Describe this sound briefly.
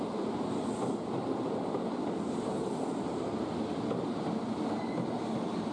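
Kintetsu Vista Car double-decker limited express train pulling into an underground station platform: a steady rumble of wheels and running gear echoing in the enclosed station.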